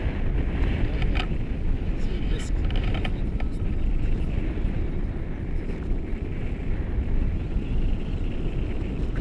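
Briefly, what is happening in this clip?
Airflow buffeting an action camera's microphone during a tandem paraglider flight.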